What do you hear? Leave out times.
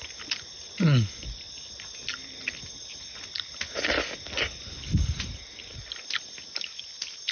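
Steady high-pitched chorus of night insects.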